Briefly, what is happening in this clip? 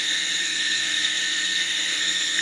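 Food processor motor running steadily with a constant high whine, blending garlic with lemon juice and oil into toum, an emulsified garlic sauce.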